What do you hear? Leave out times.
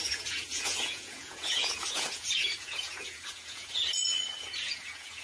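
Small birds chirping and twittering in quick, overlapping short calls.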